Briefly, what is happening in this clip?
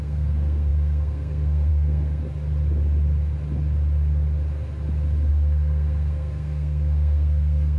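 Loud, steady low rumble of the engine of the small boat the filming is done from.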